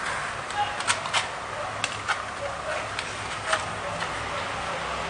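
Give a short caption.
Light, irregular clicks and taps of a steel ruler and pencil being set down and moved on an MDF board while lines are marked, over a faint steady hiss.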